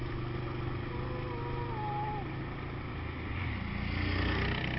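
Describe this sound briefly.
Trail motorcycle engine running on a gravel track, revving up and falling back several times.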